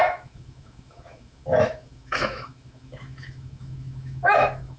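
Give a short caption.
Pit bull-type dog barking in short single barks.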